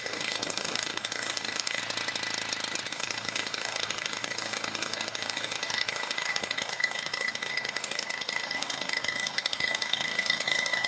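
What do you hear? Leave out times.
Zenoah G62 single-cylinder two-stroke gasoline engine running at a steady speed, turning a Biela four-blade 20x10 propeller, with a steady high tone over the engine note.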